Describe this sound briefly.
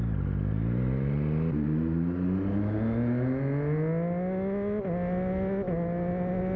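Motorcycle engine pulling away and accelerating.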